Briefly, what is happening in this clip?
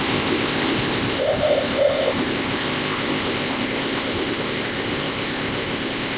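A wide waterfall pours over a low ledge into a plunge pool, making a loud, steady rushing roar of falling water close to the microphone.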